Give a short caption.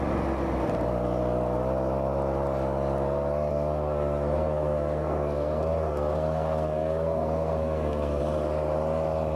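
A small petrol engine running steadily, its pitch wavering slightly up and down.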